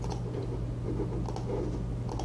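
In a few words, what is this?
computer clicks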